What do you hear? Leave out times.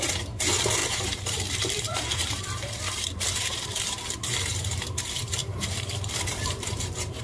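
Aluminium foil crinkling and crackling as it is folded and pressed by hand around a ham.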